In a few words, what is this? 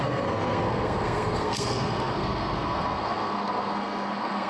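lighter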